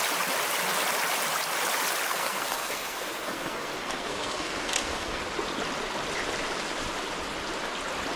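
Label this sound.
stream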